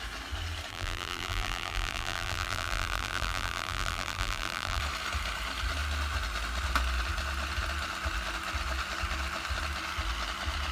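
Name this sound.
toy motor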